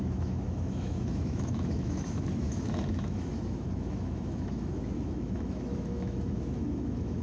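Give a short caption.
Inside a New Flyer XN40 natural-gas city bus on the move: a steady engine and drivetrain drone over road rumble, its pitch stepping up and down a few times as the bus changes speed.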